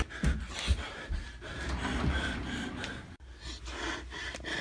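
A few hurried footsteps, then a person gasping and breathing hard.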